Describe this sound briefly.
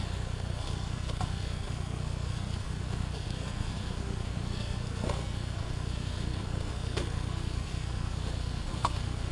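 A steady low hum.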